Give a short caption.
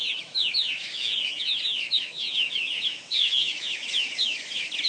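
Purple martin colony calling: many birds chirping at once in a dense, continuous chorus of short, rapid, overlapping calls.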